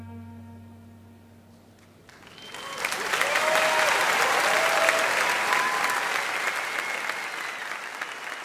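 The last held cello note of a string arrangement dies away. About two and a half seconds in, a concert audience breaks into applause, with some whistling over it. The applause swells quickly and then slowly tapers.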